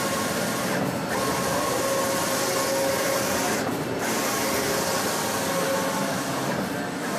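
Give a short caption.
NUR Fresco II 3200 eight-colour roll-to-roll wide-format printer running as it prints: a steady mechanical whir and hiss with a couple of steady hums.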